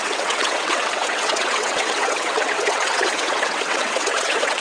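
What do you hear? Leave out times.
Shallow river running over stones: a steady babble and trickle of water, dotted with small splashes and drips.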